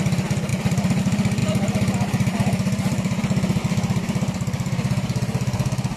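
Small engine idling steadily with a rapid, even putter, as on a pump boat (motorized outrigger canoe) held in the shallows.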